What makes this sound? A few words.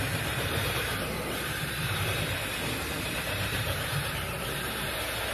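vacuum cleaner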